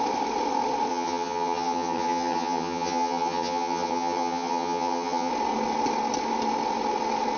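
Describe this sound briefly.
Hot-air electric popcorn popper running: its fan motor gives a loud, steady whine, with scattered sharp pops of kernels bursting.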